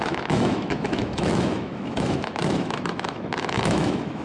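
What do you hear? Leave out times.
Fireworks display going off in a dense barrage: aerial shells and comets firing and bursting, many bangs and crackles in quick succession with hardly a pause.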